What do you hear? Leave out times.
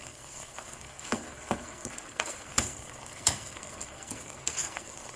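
Ground meat with diced potato and tomato sizzling in a metal pot while a plastic spoon stirs it, scraping and knocking against the pot's sides.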